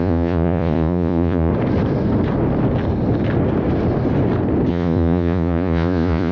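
Strong wind buffeting the microphone: a steady, loud rushing noise.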